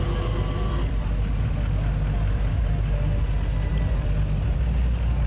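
Steady, deep engine rumble of a lifted pickup truck rolling past.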